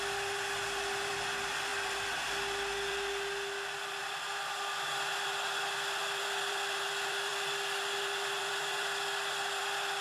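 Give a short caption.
Double-spindle CNC wood-turning and carving lathe running: the carving spindles give a steady high whine over the hiss of wood being cut as a stair baluster is turned.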